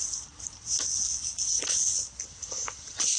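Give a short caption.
A few light handling clicks and rustles.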